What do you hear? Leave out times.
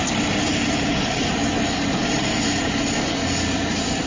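Heavy diesel machinery running steadily: a Hyundai crawler excavator working beside an Isuzu dump truck. Sharp metallic clanks break through now and then.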